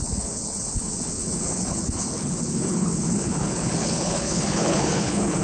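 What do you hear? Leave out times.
Outdoor background noise: wind buffeting the microphone.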